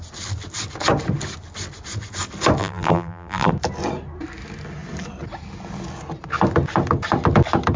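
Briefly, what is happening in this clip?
Chef's knife slicing bell pepper, onion and zucchini on a plastic cutting board: sharp taps of the blade striking the board at uneven intervals.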